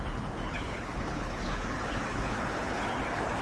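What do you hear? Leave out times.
Steady street traffic noise with a low rumble.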